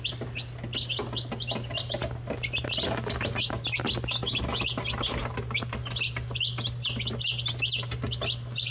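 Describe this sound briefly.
A brood of day-old chicks (Buff Orpington, Cream Legbar and Black Copper Marans) peeping constantly, many short high chirps overlapping, over a steady low hum.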